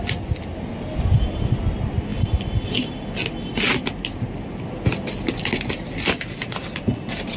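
Plastic-wrapped courier parcel being cut and torn open by hand: crinkling plastic wrap and scraping, tearing packing tape in irregular short bursts.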